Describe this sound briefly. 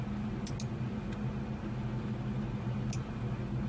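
Computer mouse clicking.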